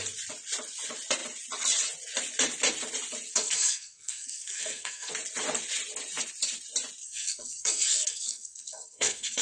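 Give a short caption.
A spatula scraping and knocking against a wok in quick, uneven strokes as rice is stir-fried, over a steady sizzle of the rice frying in oil.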